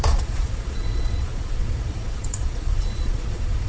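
Computer mouse clicks: one sharp click about a quarter second in, then a faint quick double click past the middle, over a low steady hum.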